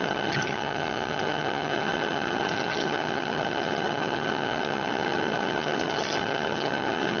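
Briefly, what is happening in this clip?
A 5000 BTU window air conditioner running steadily: its compressor and fan make an even hum with a high, steady whine on top.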